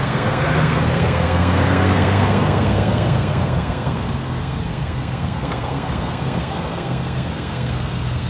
Osloer Straße, Soldiner Kiez, Wedding, Berlin, Deutschland - Osloer Straße at the corner of Grüntaler Straße - Intersection with heavy traffic
Osloer Straße at the corner of Grüntaler Straße - Intersection with heavy traffic. Osloer Straße has four lanes plus two tramway lanes in the middle.
[I used the Hi-MD-recorder Sony MZ-NH900 with external microphone Beyerdynamic MCE 82]
Osloer Ecke Grüntaler Straße - Vielbefahrene Kreuzung. Die Osloer Straße hat vier Fahrspuren zuzüglich zweier Tramgleise in der Mitte.
[Aufgenommen mit Hi-MD-recorder Sony MZ-NH900 und externem Mikrophon Beyerdynamic MCE 82]